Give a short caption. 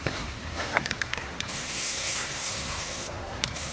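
Krylon aerosol spray paint hissing from the can in several bursts.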